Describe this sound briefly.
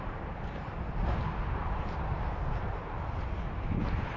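Wind buffeting the microphone over a steady rumble of motorway traffic.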